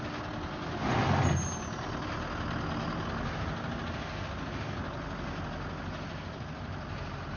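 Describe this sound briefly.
Eicher tipper truck's diesel engine running as the truck moves off, slowly getting quieter. Two sharp air-brake hisses, each with a falling high squeal.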